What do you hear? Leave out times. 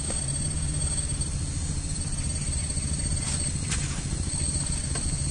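Steady high-pitched chirring of insects, several thin tones held evenly.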